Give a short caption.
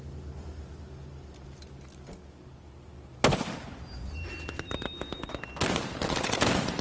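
A low steady rumble.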